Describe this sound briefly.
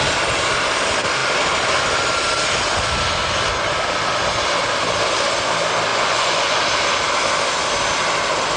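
Aérospatiale Écureuil helicopter running on the ground, its turbine and rotor making a steady, loud rush with a thin high whine.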